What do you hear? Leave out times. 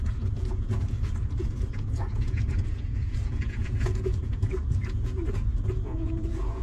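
Newborn puppies suckling at their mother dog: many small clicks from the nursing.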